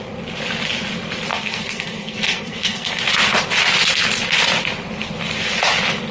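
Plastic packaging crinkling and crackling as a small parcel is unwrapped by hand, with scattered clicks and two sharper snaps near the end.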